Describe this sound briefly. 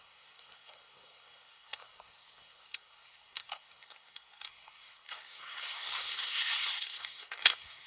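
Water pouring, trickling and sloshing around a perforated plastic fish container at the lake's surface.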